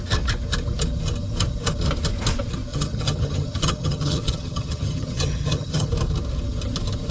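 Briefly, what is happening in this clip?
Motorized drain-cleaning cable machine running, its cable spinning and rattling in a clogged greasy kitchen drain line with constant clicking.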